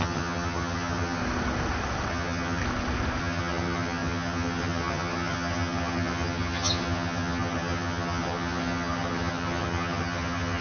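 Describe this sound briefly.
Outdoor night ambience.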